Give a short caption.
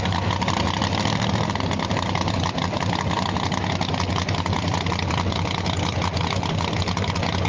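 Drag race car's engine idling loudly and steadily, without revving.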